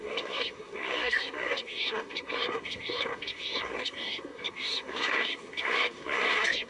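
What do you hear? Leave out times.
Birds calling.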